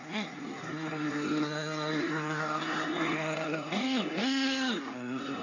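Small nitro engine of an OFNA RC truck running steadily at low revs. It is blipped once about half a second in, then revved twice in quick succession near the end, its pitch jumping up and dropping back each time.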